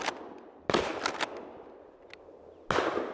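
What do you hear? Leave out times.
Shotgun shots fired at birds overhead: several sharp reports.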